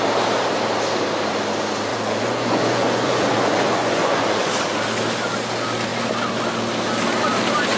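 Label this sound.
waves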